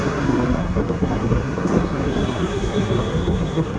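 Steady wind and road noise from travelling along a road, heaviest in the low end. A faint thin high tone joins in about halfway through.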